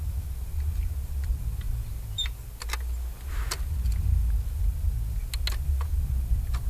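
A steady low rumble, with a dozen or so light, sharp clicks and taps from hands handling and setting a jaw jacker ice-fishing rig.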